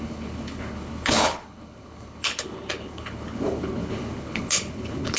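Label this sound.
air rifle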